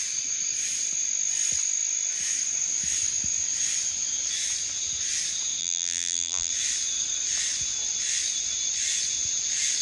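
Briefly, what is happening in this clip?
Insect chorus in the forest.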